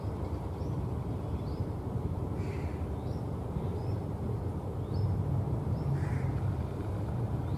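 Birds outdoors: a small bird repeats short, high, rising chirps about once or twice a second, and two short harsh, crow-like calls come about two and a half and six and a half seconds in. Under them a steady low rumble grows louder about halfway, and a sharp click sounds just before the end.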